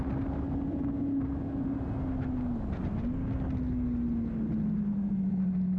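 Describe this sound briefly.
Onboard sound of a minitwin race motorcycle's twin-cylinder engine at race pace, its note rising and falling with the revs.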